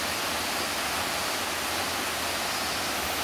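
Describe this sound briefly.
Waterfall cascading in several channels over stepped rock ledges: a steady, even rush of falling water.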